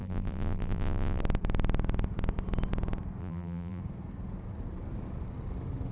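Motorbike traffic running steadily at low speed, with a loud, very rapid train of sharp knocks for about three seconds that stops suddenly.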